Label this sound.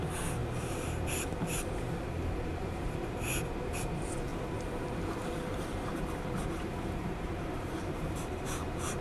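charcoal drawing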